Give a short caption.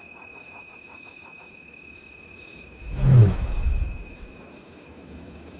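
Lion soft contact calls.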